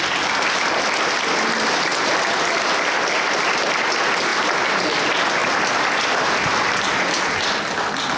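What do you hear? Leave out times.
Audience applauding in an auditorium.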